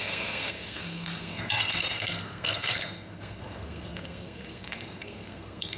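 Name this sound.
cooking sounds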